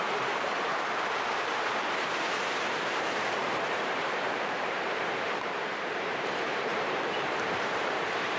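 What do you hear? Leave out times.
Continuous rushing water noise on a camera held at or just under the sea surface, swelling and easing several times, with no voices.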